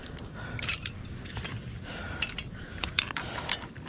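Metal climbing gear racked on a harness, carabiners and cams, clinking and jangling in irregular light clicks as the climber moves.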